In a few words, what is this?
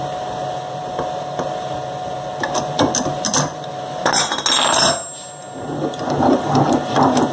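vise crank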